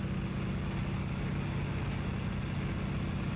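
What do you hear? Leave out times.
De Havilland Canada Beaver floatplane's engine and propeller droning steadily in level cruise flight, with airflow rushing past the airframe.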